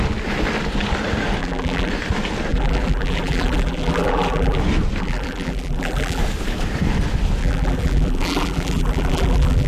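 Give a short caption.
Mountain bike riding noise picked up by a handlebar camera: knobby tyres rolling on a dirt trail, with frequent small rattles and knocks from the bike over bumps.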